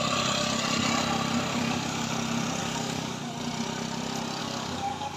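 Honda Spacy scooter's single-cylinder engine running under load as it climbs a steep hill with two riders aboard, fading as it moves away.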